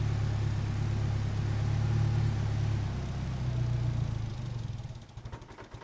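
Nissan SR20 inline-four engine idling with a strong low hum that wavers, then sputtering unevenly and dying out near the end. With the fuel pump fuse pulled, the engine is stalling as it runs out of fuel pressure.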